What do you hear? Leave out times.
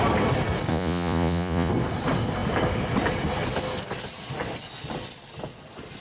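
Canadian National 89's Pennsylvania Railroad three-chime steam whistle blowing a long chord.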